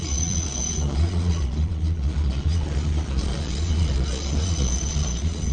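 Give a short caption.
Electric commuter train running, heard from inside the carriage: a steady low rumble of wheels on rail.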